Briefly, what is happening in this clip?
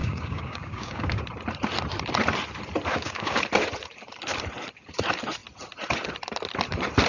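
Mountain bike descending a dry dirt singletrack covered in dead leaves: tyres rolling and crunching over dirt and leaf litter, with the bike rattling and knocking irregularly over the bumps.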